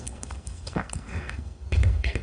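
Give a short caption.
Fast, chaotic close-up ASMR sounds: breathy whispered mouth noises mixed with many quick clicks and taps.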